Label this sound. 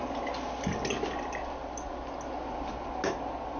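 faucet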